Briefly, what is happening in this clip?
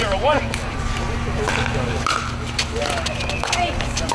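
Pickleball paddles striking a plastic ball in rallies on this and neighbouring courts: sharp pops at irregular intervals, over a steady low rumble and hum.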